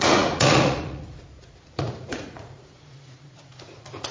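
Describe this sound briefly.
Hammer blows on a steel pin punch, driving the pins out of a rusted knife handle: a single hard strike.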